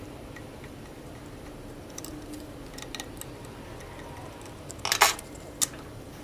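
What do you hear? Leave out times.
Light metallic clicks and scrapes of a screwdriver prying the retaining clip off an electric motor's cooling-fan hub and the fan being worked off the shaft.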